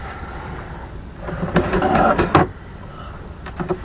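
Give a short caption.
A camper's hinged window being unlatched and pushed open: scattered clicks and knocks from the plastic latches and frame over a steady faint hiss.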